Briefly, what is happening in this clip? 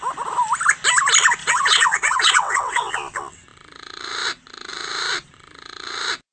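Green pigeon (punai) call played as a bird-catching lure.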